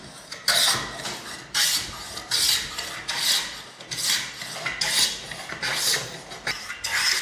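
Small hand-made wooden hand plane shaving a pine board in quick repeated strokes, about ten in all, a little over one a second.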